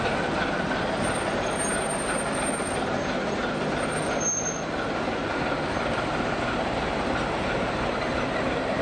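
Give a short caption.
ChME3T shunting diesel locomotive moving slowly past close by, its six-cylinder diesel engine running steadily over the sound of the train on the rails.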